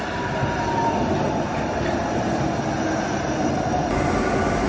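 CTrain light-rail train pulling into the station platform, getting steadily louder as it comes alongside, with a faint whine that falls slightly in pitch early on.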